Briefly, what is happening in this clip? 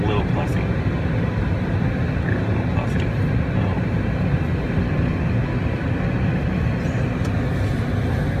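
Steady low rumble of a car idling, heard from inside the cabin, with faint mumbled speech now and then.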